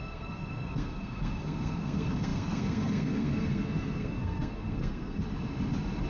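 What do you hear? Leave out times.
ICE electric train rolling slowly past along the platform.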